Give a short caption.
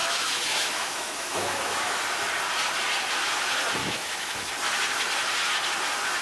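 Steady loud hiss of an oxygen-bath grooming hose spraying against a pug's wet coat.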